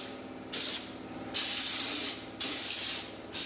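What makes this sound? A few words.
spray gun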